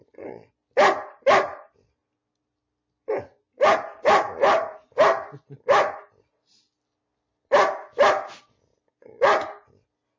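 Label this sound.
dog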